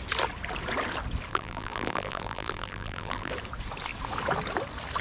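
Double-bladed kayak paddle dipping and pulling through calm water in steady strokes, with irregular splashes and drips from the blades over a low rumble.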